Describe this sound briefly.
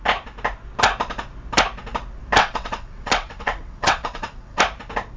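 Drumsticks striking a drum practice pad in the flam drag rudiment.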